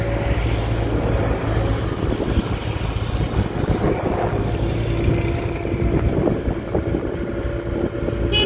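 Caterpillar 307B excavator's diesel engine running under load as the machine crawls onto a truck bed, with repeated clanks from its steel tracks and undercarriage. A brief high-pitched squeal comes near the end.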